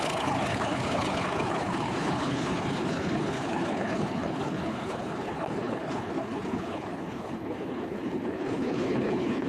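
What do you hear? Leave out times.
A pair of Class 37 diesel locomotives top-and-tailing a test train as it pulls away.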